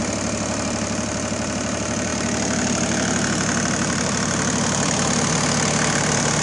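Bombardier MPV-20's three-cylinder diesel engine idling steadily and smoothly, heard with the hood off; it idles really nice.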